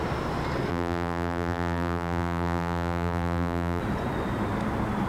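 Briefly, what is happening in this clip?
Steady rumble of road traffic.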